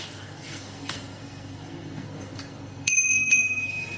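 A small bell struck twice about half a second apart, its clear tone ringing on for about a second before fading.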